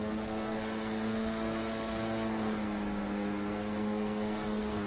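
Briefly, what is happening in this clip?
Graupner Compact 300Z brushless outrunner motor of an electric RC plane, heard through the onboard camera's audio on the analog video downlink: a steady hum whose pitch steps up and down several times as the throttle changes.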